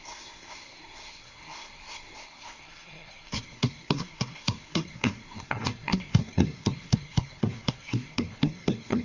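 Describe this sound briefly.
Dry roasted mustard and fenugreek seeds pattering faintly into a stone mortar, with scattered light ticks.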